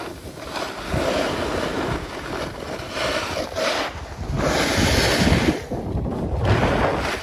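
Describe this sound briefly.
Wind rushing over the microphone while skiing downhill.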